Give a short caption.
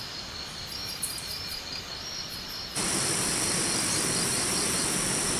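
Insects chirping in even, pulsed trains over a soft steady hiss.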